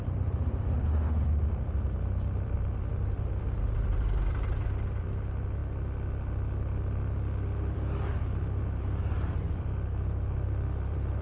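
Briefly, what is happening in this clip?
Honda Beat scooter on the move: steady engine running under a heavy low rumble of riding wind on the body-worn camera's microphone.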